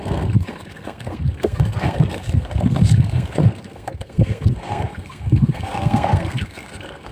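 Water sloshing and mesh netting rubbing as a catch of small fish is scooped out of a bag net with a hand scoop net. Close to the microphone there are uneven handling rumbles and knocks, with a sharp knock near the end.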